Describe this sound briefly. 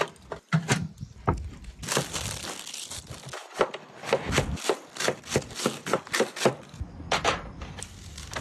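Clinks, knocks and crinkles of a metal grill grate and an aluminium foil tray being handled on a charcoal grill.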